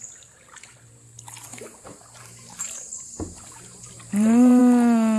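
Kayak paddling with faint water splashes and a light paddle knock. About three and a half seconds in, a person's voice holds one long, loud call that falls slowly in pitch.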